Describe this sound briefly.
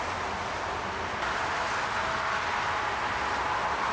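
Airliner jet engines running, a steady rushing roar.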